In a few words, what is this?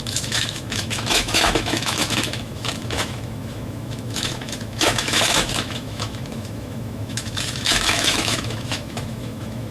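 card pack wrapper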